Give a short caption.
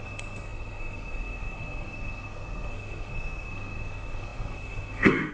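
Steady high-pitched electrical whine with a low mains hum and faint hiss underneath, the background noise of the lecture's recording.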